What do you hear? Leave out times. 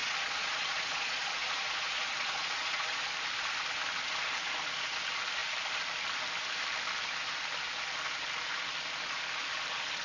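A whole turkey deep-frying in a pot of hot oil: a steady sizzle of the oil bubbling around the bird, easing a little in loudness over the stretch.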